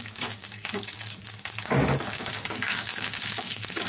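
Tempering spices (mustard seeds, cumin, dal and dried red chillies) crackling and spluttering in hot oil in a pan, a fast irregular popping over a hiss. A louder knock about two seconds in.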